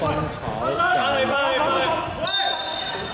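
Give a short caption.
Basketball game in a large echoing gym: a ball bouncing on the hardwood floor, with players' voices calling out during play.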